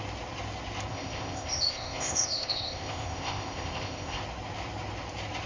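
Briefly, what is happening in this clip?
A steady low hum runs throughout, with birds chirping now and then.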